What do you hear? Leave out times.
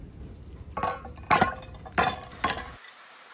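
Insects trilling steadily, in several high tones without a break.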